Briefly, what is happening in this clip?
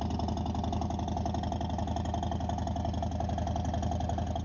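Cold start of a 2023 Harley-Davidson Road Glide ST's Milwaukee-Eight V-twin through a Fuel Moto Contender 2-into-1 stainless exhaust with its baffle insert pulled out.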